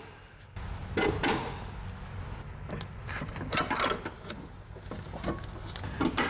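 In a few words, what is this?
power tool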